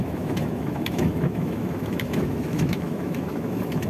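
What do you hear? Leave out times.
Steady, loud rumble of the outrigger fishing boat's engine and deck winch as rope is hauled in around the winch drum, with frequent sharp clicks.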